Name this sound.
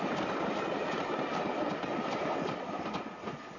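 steam train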